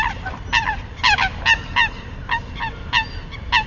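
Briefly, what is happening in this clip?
Waterbirds on a partly frozen pond calling.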